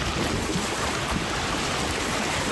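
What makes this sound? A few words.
ocean waves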